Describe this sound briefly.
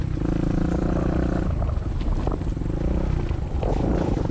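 Dirt bike engine running under way over a rough trail, its revs rising and dropping off again and again as the throttle is worked.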